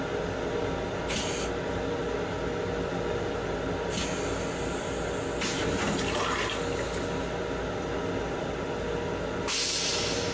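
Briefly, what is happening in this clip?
Toilet on a Long Island Rail Road M7 railcar flushing.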